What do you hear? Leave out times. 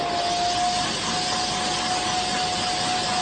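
Vacuum cleaner running: a steady rush of suction through the hose with a steady mid-pitched motor whine, the bare hose end held against a cat's fur.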